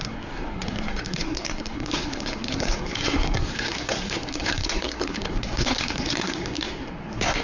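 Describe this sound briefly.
Clear plastic shrink-wrap crinkling and crackling in irregular bursts as hands peel it off a cardboard box.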